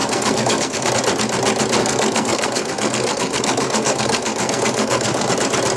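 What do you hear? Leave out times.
Brother NV2600 computerized embroidery machine stitching at speed.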